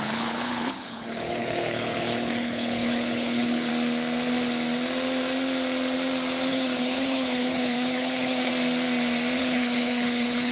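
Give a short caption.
Four-wheel-drive diesel pickup trucks at full throttle pulling a weight sled, their engines held at high, steady revs.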